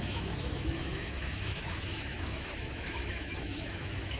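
Brazilian spinach being picked by hand, with a few faint clicks and rustles over a steady outdoor hiss that has an even, high-pitched band.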